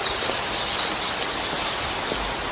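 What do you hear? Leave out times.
Small birds chirping in short, rapidly repeated high calls over a steady background hiss of outdoor noise.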